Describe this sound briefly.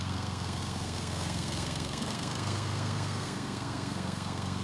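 Walk-behind gas lawn mower engine running steadily at mowing speed as it cuts grass.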